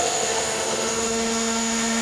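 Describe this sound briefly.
CNC router spindle running with its bit cutting grooves into a wooden door panel: a steady hum with a high constant whine and the rasp of the cut.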